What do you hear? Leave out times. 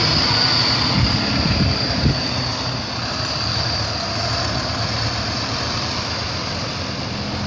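Three-axle bus driving away: engine running under way with a high steady whine over it, both slowly fading as it pulls off.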